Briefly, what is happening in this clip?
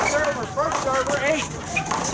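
One-wall paddleball rally: a ball smacking off paddles and the concrete wall again and again, with shoes scuffing on the court, among people's voices.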